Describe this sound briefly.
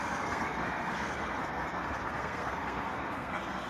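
Steady city traffic noise, an even wash of sound with no single vehicle passing clearly.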